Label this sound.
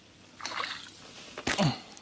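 fish splash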